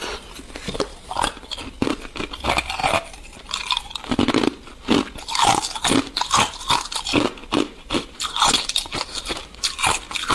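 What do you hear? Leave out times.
Ice being bitten and chewed close to the microphone: a dense, irregular run of sharp crunches throughout.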